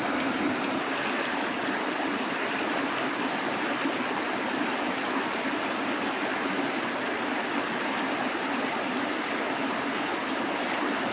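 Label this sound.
river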